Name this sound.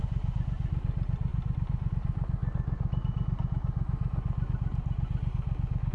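motorcycle engine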